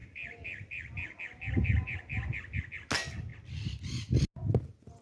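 A bird calls in a rapid, even series of high notes, cut off about three seconds in by one sharp shot from a PR900S PCP air rifle. A second sharp crack follows under two seconds later.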